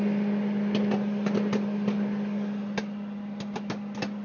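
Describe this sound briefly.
Microwave oven running with a steady hum while two bags of microwave popcorn pop inside.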